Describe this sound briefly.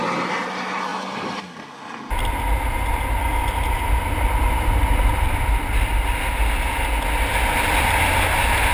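Renault Clio RS 200's turbocharged four-cylinder engine, its pitch rising as the car accelerates along the track.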